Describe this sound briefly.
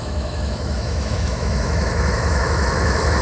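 Canadian Pacific diesel-electric locomotives, led by a GE ES44AC, approaching and passing close by at the head of a freight train.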